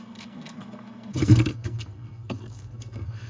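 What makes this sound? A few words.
hum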